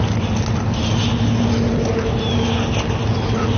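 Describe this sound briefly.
A Blue Bay Shepherd on a leash whimpering faintly, eager to get over to another dog.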